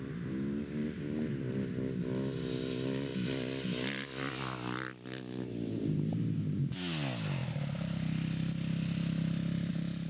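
KTM 250 SX-F single-cylinder four-stroke motocross engine revving up and down. About seven seconds in the revs fall away sharply, and the engine runs steadily until the sound cuts off suddenly.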